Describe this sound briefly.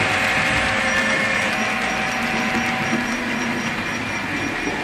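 Model trains running on layout track.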